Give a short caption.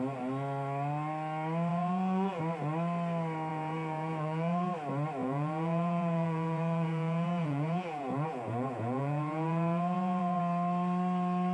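Stihl chainsaw running at full throttle while cutting into a large log.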